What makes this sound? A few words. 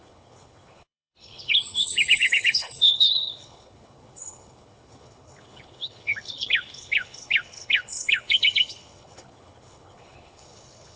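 bird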